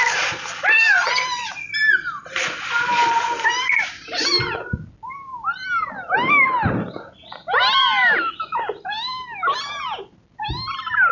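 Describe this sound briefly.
Young kittens mewing over and over: many short, high-pitched calls that rise and fall in pitch, often overlapping one another, with a few brief noisy bursts among them.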